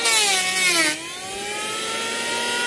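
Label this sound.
electric planer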